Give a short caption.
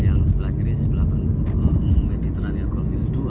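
Steady low rumble of a car's engine and tyres, heard from inside the cabin while driving along a road.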